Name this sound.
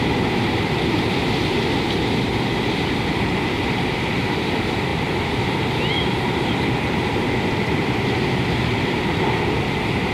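ambience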